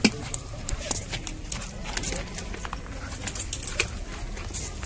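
Metal leg chains on a captive elephant clinking in scattered, irregular clicks, with a brighter jangle about three and a half seconds in.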